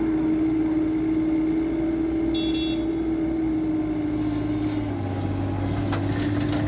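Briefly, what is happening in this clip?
Mini excavator's small diesel engine running steadily at high revs while its hydraulics work the arm.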